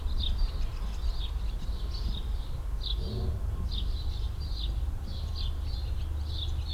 hoscheid, barn yard, swallows
At a barn yard in the centre of the village. Swallows flying under the roof of the shed. Mellow wind. Recorded in the early afternoon in spring time.
Hoscheid, Scheune, Schwalben
In einer Scheune im Ortszentrum. Schwalben fliegen unter das Dach der Hütte. Sanfter Wind. Aufgenommen am frühen Nachmittag im Frühling.
Hoscheid, basse-cour, hirondelles
Dans une basse-cour au centre du village. Des hirondelles volent sous le toit de l’étable. Un vent doux. Enregistré au printemps, en début d’après-midi.
Projekt - Klangraum Our - topographic field recordings, sound art objects and social ambiences
2 June 2011, 16:40